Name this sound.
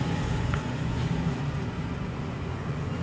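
motor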